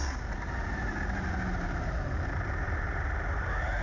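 RC car driving fast on asphalt, heard from its onboard camera: a motor whine that rises and falls in pitch over a heavy rumble of wheels and wind on the microphone.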